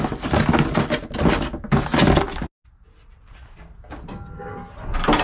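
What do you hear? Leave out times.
A cardboard box with plastic-bagged parts inside being handled and its flaps folded shut on a counter: dense rustling and scraping with small knocks.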